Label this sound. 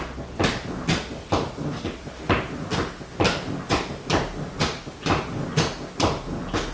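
toe tapping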